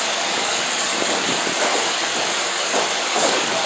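Steady noise of a small hall with faint, indistinct crowd chatter, and no clear slaps or ring impacts.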